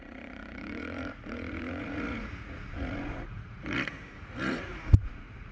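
Dirt bike engine revving up and down repeatedly as the throttle is worked, heard from a helmet-mounted camera. A single sharp knock about four and a half seconds in is the loudest sound.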